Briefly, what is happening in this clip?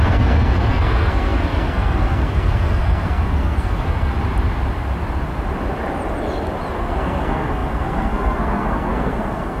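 Boeing 757-200's two jet engines at take-off power: a loud, low rumble as the airliner rolls down the runway and lifts off. It eases as the aircraft climbs away.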